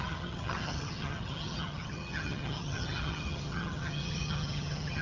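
Several wild birds chirping and calling over one another, in short repeated curved calls. Under them runs a low, steady hum that grows stronger about halfway through.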